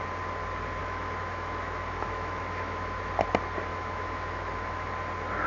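Steady hiss from a desk microphone with a faint steady whine, broken by two quick sharp clicks a moment apart near the middle.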